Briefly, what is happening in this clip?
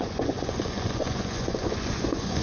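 Diced onion sizzling in hot oil in a frying pan, stirred with a wooden spoon that gives short clicks and scrapes against the pan.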